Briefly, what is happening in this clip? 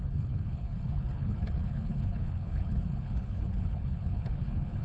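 Steady low wind rumble buffeting the microphone of a moving rider, loud enough to pass for a vehicle engine.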